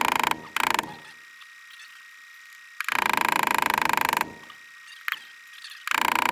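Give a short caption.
Small hammer tapping a pin in to fix the gas tube in a rifle's gas block, metal on metal.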